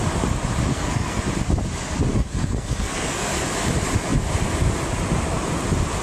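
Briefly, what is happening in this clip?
Wind buffeting the microphone in irregular gusts, over the steady rush of surf breaking on a sandy beach.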